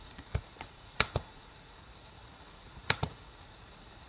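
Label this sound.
computer mouse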